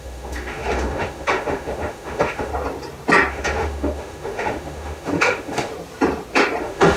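Someone handling things in a kitchen: a run of knocks, clicks and rustles starting about half a second in, with the loudest knock near the end.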